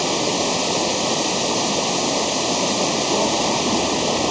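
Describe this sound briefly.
A mountain stream rushing over boulders in small cascades of white water, a steady, unbroken rush.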